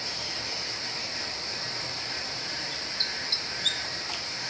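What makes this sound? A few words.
stream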